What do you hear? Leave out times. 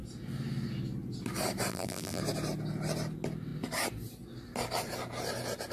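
Apple Pencil's replacement fine-point tip scratching across an iPad's glass screen in quick cursive strokes, with a few sharp clicks where the tip taps down on the glass.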